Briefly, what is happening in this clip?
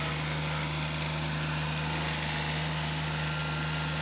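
John Deere 330 garden tractor's three-cylinder diesel engine running steadily as the tractor drives.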